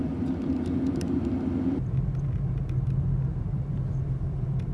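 Car driving: steady engine and road rumble, its low hum dropping suddenly in pitch about two seconds in.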